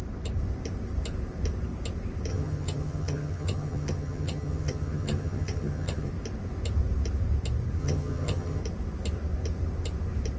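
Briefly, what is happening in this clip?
A car's turn-signal indicator ticking at an even pace inside the cabin of a Waymo robotaxi waiting to turn left, over a steady low cabin rumble.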